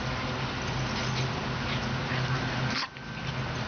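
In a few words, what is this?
puppy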